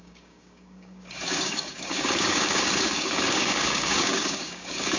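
Singer 127 vibrating-shuttle sewing machine, driven by its belt motor, starts up about a second in and stitches rapidly through a paper towel. Its speed swells and eases a few times as the foot control is worked.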